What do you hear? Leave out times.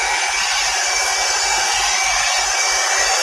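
Hot-air styling brush (a blow-dryer brush) running steadily: an even rush of blown air with a thin constant whine from its motor.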